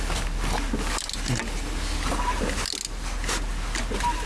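Short bursts of metallic clicking from a wrench turning the crankshaft of a BMW M57 diesel over by hand, with the cylinder head open, to check the newly set chain timing. The bursts come every second or so, over a steady low hum.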